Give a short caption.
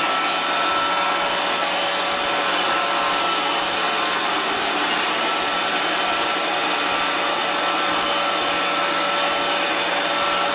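iRobot Roomba robot vacuum running, its motor and brushes giving a steady whirring hum with a few held tones.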